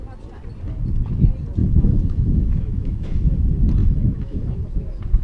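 Wind buffeting an outdoor microphone: an irregular low rumble that swells from about half a second in and eases near the end, with a few faint clicks above it.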